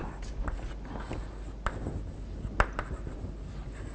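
Chalk writing on a blackboard: faint scratching of the chalk punctuated by sharp taps as it strikes the board, the loudest about two seconds in and again near three seconds.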